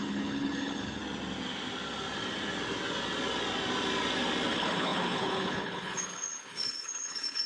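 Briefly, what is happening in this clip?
Mack cab-over rear-loader garbage truck's diesel engine running as the truck drives up and stops.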